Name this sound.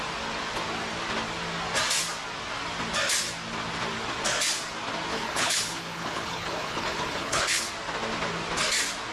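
air tool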